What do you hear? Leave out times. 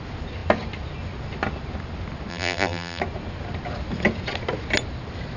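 Self-propelled lawnmower drive belt being worked off its pulley by gloved hands, scraping and rubbing against the pulley and mower housing.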